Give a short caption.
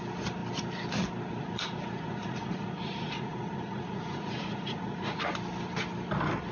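Hand tools working a bolt on a dirt bike's engine side, giving a few sharp metallic clicks and knocks.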